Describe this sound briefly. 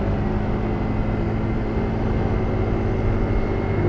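GY6 four-stroke single-cylinder scooter engine running under way, heard from the rider's seat, its pitch stepping up and down as the throttle and road speed change.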